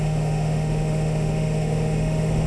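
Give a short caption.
Kawasaki Ninja 650R's parallel-twin engine, breathing through a quiet custom 'stealth' exhaust, running at a steady cruise heard from the rider's seat under a rush of wind noise.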